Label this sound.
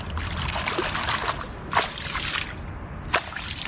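water splashing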